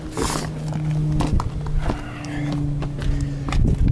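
Handling noise from a camera being moved about: scattered clicks and knocks and a brief rustle about half a second in, over a steady low hum.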